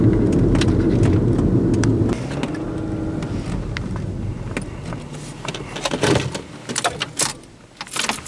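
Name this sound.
car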